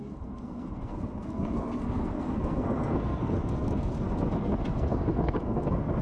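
3000-watt electric motor of a Star-Biker SB6.0 electric chopper scooter whining and rising in pitch as it accelerates hard from a standstill. Wind noise on the microphone grows louder as the speed climbs past 30 km/h.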